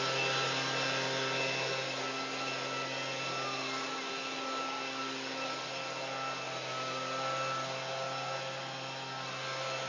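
Leaf blower running steadily, a constant hum and whine over a rush of air.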